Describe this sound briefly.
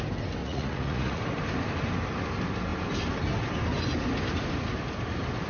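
Old bus driving on a rough dirt road, heard from the driver's cab: the engine runs steadily under a loud, even rattle of the body and windows.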